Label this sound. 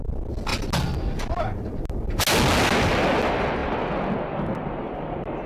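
howitzer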